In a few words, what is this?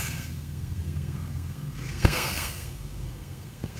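thread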